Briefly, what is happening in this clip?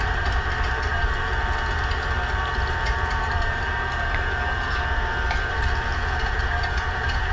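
KitchenAid stand mixer motor running steadily with a Kenome meat grinder attachment, grinding chunks of venison as they are pressed down the feed tube: a constant whirring hum.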